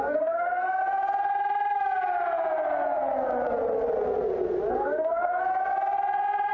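German civil-defence warning siren wailing: a loud rising-and-falling howl that climbs for about two seconds, sinks for about three, then climbs again and starts falling near the end. It comes in just after a brief gap at the start.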